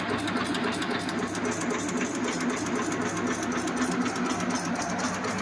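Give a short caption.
Automatic incense-stick (agarbatti) making machine running, its motor humming under a rapid, even mechanical clatter as it extrudes masala paste onto bamboo sticks. The machine is set to reduced speed.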